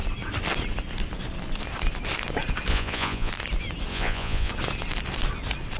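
Irregular footsteps with scattered sharp clicks and knocks over a steady low rumble.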